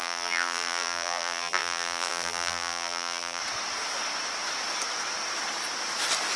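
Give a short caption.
Steady high-pitched drone of insects calling in forest, over a continuous outdoor hiss. Scattered light clicks and snaps, and a few short falling chirps, are heard through it.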